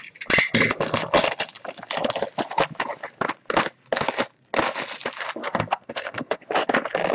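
Cellophane shrink wrap on a trading-card hobby box crinkling and tearing as it is cut open and stripped off: a continuous run of irregular crackles.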